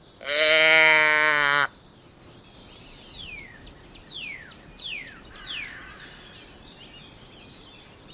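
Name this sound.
calf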